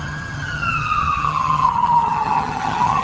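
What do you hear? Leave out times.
Fire engine's siren sounding a slow wail.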